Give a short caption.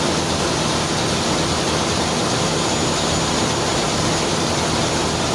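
Ship's main diesel engine running steadily in the engine room: a loud, unbroken machinery din that does not change.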